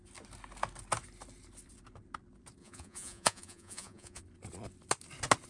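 Sharp, separate clicks and taps from the aluminium bottom case of a MacBook Pro being pressed down into place by hand, about five over several seconds, the loudest about three and a half and five and a half seconds in.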